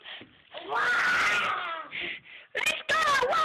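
High-pitched children's voices making wailing, squealing play sounds without clear words. Short faint cries come first, then a long wavering cry in the middle, then several sharp loud cries near the end.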